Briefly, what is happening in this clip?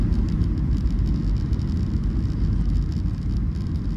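Steady low rumble of engine and airflow noise inside the cabin of a Boeing 737 airliner in flight.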